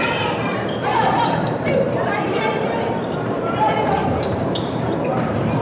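A volleyball rally in a gymnasium: voices of players and spectators calling and cheering over one another, with several sharp smacks of the ball being struck, echoing in the hall.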